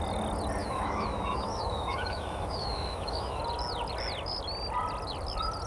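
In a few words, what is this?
birds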